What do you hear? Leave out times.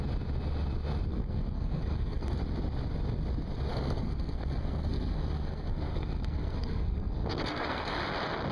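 ATV riding on a gravel road: the engine's steady low rumble mixed with wind buffeting the microphone.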